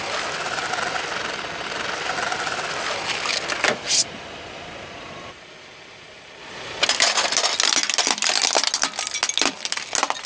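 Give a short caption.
A car tyre crushing crunchy objects on asphalt.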